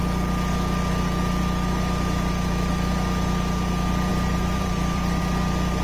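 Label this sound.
generator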